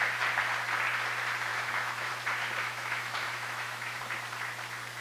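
A small audience applauding, the clapping thinning out and fading away near the end.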